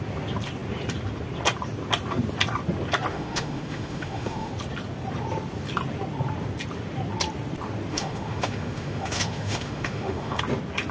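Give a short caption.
Close-up eating sounds: a person chewing and smacking on fermented water rice and fried potato bhujia, eaten by hand, with many short clicks and crunches throughout.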